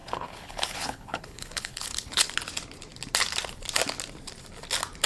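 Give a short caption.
Foil wrapper of a baseball card pack crinkling and tearing as it is opened, in irregular crackles.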